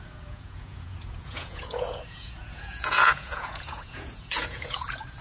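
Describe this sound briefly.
A metal spoon stirring water into pounded rice-field crabs in a clay mortar, to draw out the crab juice: liquid sloshing and dripping, with a few sharp clinks and scrapes of the spoon against the mortar.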